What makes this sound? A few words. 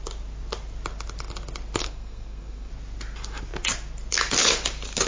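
plastic wrap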